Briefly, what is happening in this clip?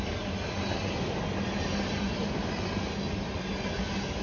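Diesel freight train approaching and passing close by: the locomotive's engine grows louder.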